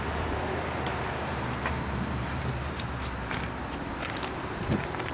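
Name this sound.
motor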